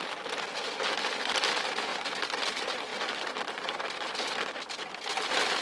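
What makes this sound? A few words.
rain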